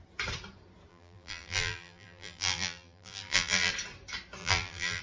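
Wire-mesh shelf of a four-tier Bloom greenhouse rattling and clinking against the metal frame poles as it is fitted in, in about five short bursts of metal clatter.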